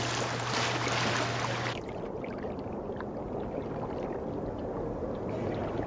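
Water splashing and churning as sharks thrash at the surface, cutting off abruptly about one and a half seconds in to a quieter, steady low rumble of water.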